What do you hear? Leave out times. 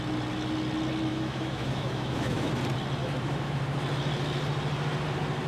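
Moving bus heard from inside, with steady engine drone and road noise.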